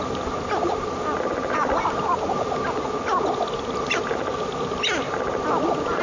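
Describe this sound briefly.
Displaying male sharp-tailed grouse on a lek, giving many short clucking, cackling calls in an irregular run, over a steady tone.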